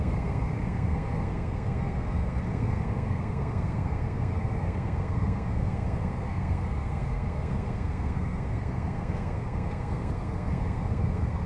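Steady running noise inside a Taiwan Railways Puyuma tilting electric multiple unit moving at speed: an even low rumble of the carriage on the rails.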